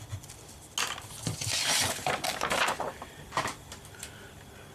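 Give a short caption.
Sheets of paper being handled, slid and lined up on a paper trimmer, in several bursts of rustling with a few sharp taps.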